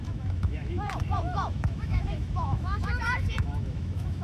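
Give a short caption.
Beach volleyball rally: three sharp slaps of hands and forearms on the ball.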